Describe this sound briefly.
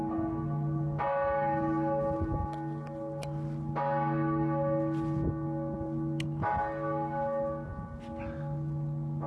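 Two church bells swinging and ringing together in a sammanringning, struck over and over with their long hum carrying under the strokes.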